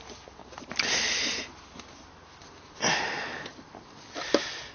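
Two short, sharp sniffs or breaths close to the microphone, about two seconds apart, and a single sharp click near the end.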